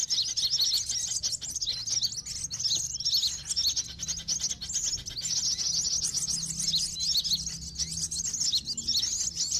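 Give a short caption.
Sunbird lure call: a dense, unbroken chorus of rapid, high-pitched chirps and twitters from several sunbirds calling over one another.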